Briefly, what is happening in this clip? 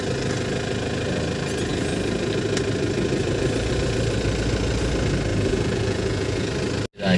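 Isuzu Crosswind's engine idling steadily, heard from inside the cabin.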